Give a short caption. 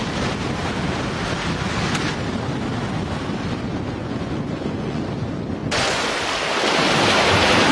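Wind buffeting the microphone over the rush of water along a sailing catamaran's hulls, with no voices or engine.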